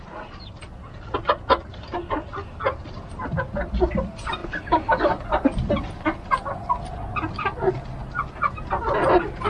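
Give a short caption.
Young Rhode Island Red chickens clucking as they feed, many short calls in quick succession, growing louder.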